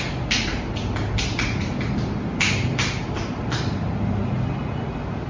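Massage hands working over a leg: a quick run of short, hissy rubbing or patting strokes on skin and clothing, about three a second, stopping about three and a half seconds in. A low steady hum underneath.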